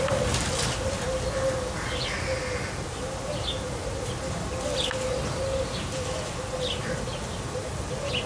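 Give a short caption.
House sparrows chirping.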